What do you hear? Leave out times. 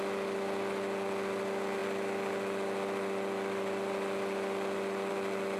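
Drone's propellers and motors humming at a steady pitch while it hovers or cruises, with a strong, unchanging drone tone and higher overtones and no change in level.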